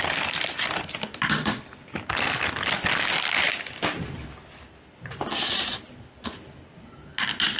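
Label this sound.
plastic bag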